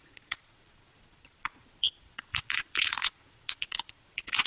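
Scattered soft crackles and crinkles of a foil-lined snack wrapper handled close to the microphone as an opened matcha brownie is held in it, thickest in the second half.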